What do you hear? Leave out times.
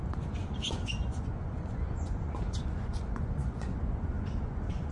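Tennis rally on a hard court: short sharp knocks of racket strings hitting the ball and the ball bouncing.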